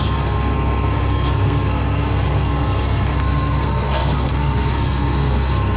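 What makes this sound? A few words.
hum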